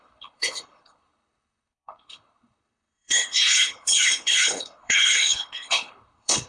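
Metal fork clinking and scraping against a plate: a few clicks at first, then after a pause a run of loud scrapes lasting about two seconds, and two more clicks near the end.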